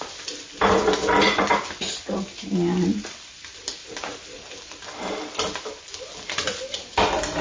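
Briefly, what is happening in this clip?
Food sizzling in oil in a nonstick frying pan on a gas burner, with a wooden spatula scraping and tapping against the pan as the pieces are turned, and a few louder clatters.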